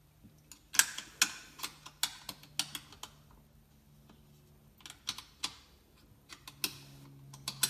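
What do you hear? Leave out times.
Sharp, irregular clicks and taps of small metal parts on a Mossberg 535 pump shotgun as the shell stop is fitted back into the receiver by hand.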